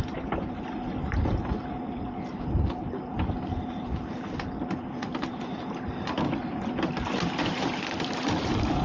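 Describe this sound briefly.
A small boat's outboard motor running.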